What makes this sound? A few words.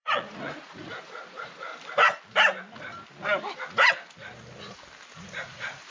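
dog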